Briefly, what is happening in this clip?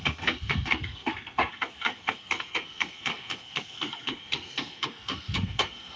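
Hand tools knocking on timber formwork and rebar.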